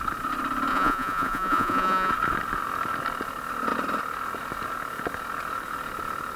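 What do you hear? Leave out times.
GasGas EC300 two-stroke enduro motorcycle engine running under a rider.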